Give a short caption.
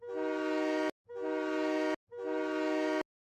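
Nathan Airchime K5LA five-chime train horn sounding a chord, used as a hockey goal horn.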